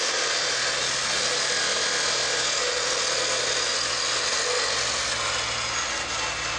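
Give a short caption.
A power tool running steadily and loudly, slowly fading over the stretch.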